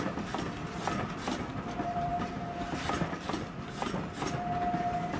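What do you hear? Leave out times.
A pair of English Electric Class 20 diesel locomotives passing with a train.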